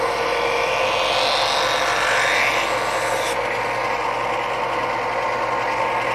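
Bench belt sander running steadily, with the rasp of a wooden spatula pressed against the moving belt. The rasp rises in pitch for about two seconds and stops suddenly a little before three and a half seconds in, when the wood is lifted off; the motor keeps running after that.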